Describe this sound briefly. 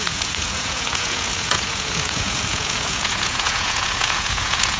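Rice, beef and vegetables sizzling faintly in a black pan over a charcoal fire, a steady hiss with a few sharp pops.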